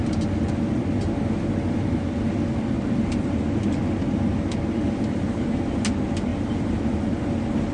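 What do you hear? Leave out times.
John Deere S780 combine running steadily while cutting soybeans, heard from inside its cab, with steady tones over its hum and scattered light clicks.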